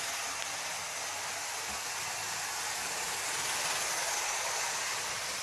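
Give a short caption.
Hornby model InterCity 125 train running round an oval of track.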